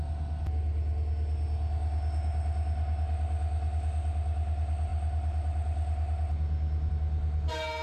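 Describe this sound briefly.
Diesel locomotive engine running with a steady low hum.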